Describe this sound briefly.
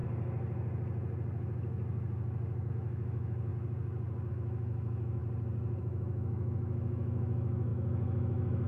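De Havilland Canada Beaver floatplane's engine and propeller droning steadily as it flies in low for a landing on the water, growing gradually louder as it comes closer.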